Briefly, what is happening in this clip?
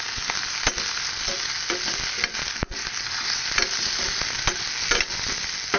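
Potatoes, hotdog slices, garlic and onion sizzling in hot oil in a pan, with a spatula scraping and clicking against the pan as they are stirred.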